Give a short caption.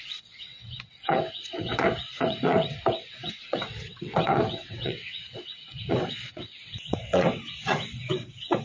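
Steel roller chain clattering against its sprockets and the metal chain case of a power tiller's rotary drive as it is lifted in and seated by hand.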